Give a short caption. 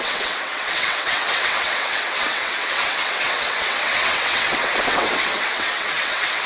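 Heavy rain with hail falling hard, a loud, dense crackle of countless small impacts on the ground and nearby surfaces.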